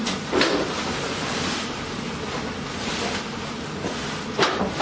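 Fabric slide sheet being pulled out from under a person lying on a hospital bed: continuous rustling and swishing of the sheet, with two sharper swishes, about half a second in and just before the end.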